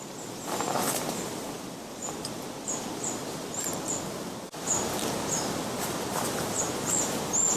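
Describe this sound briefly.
Wild birds chirping over a steady, quiet background hiss.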